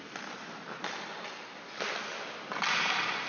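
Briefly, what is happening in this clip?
Hockey pucks being shot and struck.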